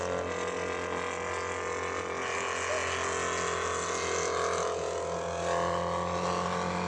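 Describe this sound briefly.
Dwarf race car's motorcycle engine running hard around the track.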